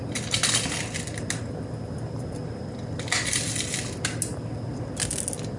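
Candy sprinkles rattling in a plastic shaker bottle as they are shaken out onto a frosted cake, in a few short bursts, with a sharp plastic click about three seconds in.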